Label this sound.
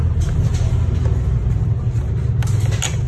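RC transmitter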